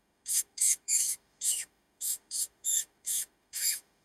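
Fox call: a run of about ten short, high-pitched squeaks, two or three a second, coming a little faster near the end, squeaked to draw in a fox.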